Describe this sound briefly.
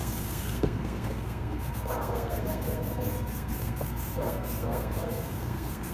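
A cloth pad rubbing over EVA foam in quick, light, repeated strokes, applying shading.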